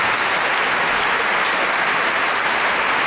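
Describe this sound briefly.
Large concert hall audience applauding steadily.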